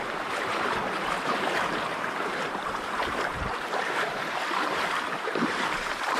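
Shallow seawater sloshing and lapping around the reef flat, steady throughout, with wind buffeting the microphone.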